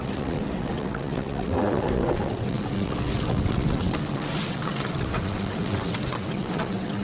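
Seawater splashing and spattering into a plastic tub as an octopus trap is shaken out, with scattered knocks and a louder splash about one and a half seconds in. Under it the fishing boat's engine runs steadily.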